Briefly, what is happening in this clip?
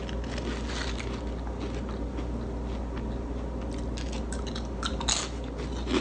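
A person biting into and chewing a potato crisp.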